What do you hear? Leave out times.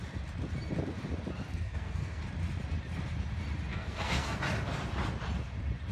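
Freight cars of a CSX rock train rolling past: a steady low rumble and clatter of steel wheels on rail.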